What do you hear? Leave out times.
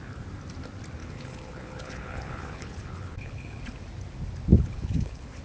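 Water sloshing and splashing in a steel basin as hands wash leafy greens, with scattered small splashes and drips.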